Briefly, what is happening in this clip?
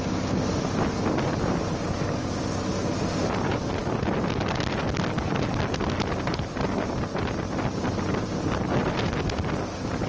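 Motorised bangka outrigger boat under way: its engine running steadily with a constant hum, mixed with wind buffeting the microphone and water rushing past the hull.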